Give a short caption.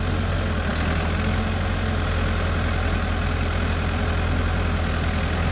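New Holland backhoe loader's diesel engine running steadily at low revs while the machine moves slowly over gravel, with a few brief knocks.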